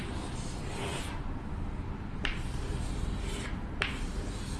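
Chalk drawing curved lines on a blackboard: faint scratchy strokes with sharp taps of the chalk on the board, one at the start and one about two and a half seconds in.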